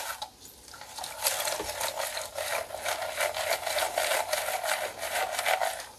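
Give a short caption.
Paydirt gravel and water swishing and grating in a plastic gold pan as it is shaken and swirled in a tub of water.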